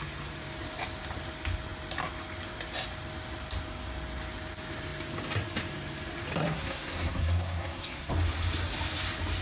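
Sliced onions and garlic paste sizzling faintly in oil in a wok, with scattered clicks of a metal spoon against the pan. The sizzle thickens and stirring starts near the end.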